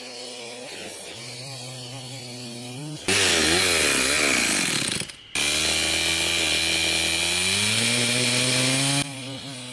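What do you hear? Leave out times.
STIHL MS 260 two-stroke chainsaw running.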